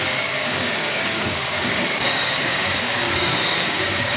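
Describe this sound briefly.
Schenley cordless wet-dry vacuum mop running steadily while mopping a hardwood floor: an even rush of air and brush roll, with a steady high whine from the motor.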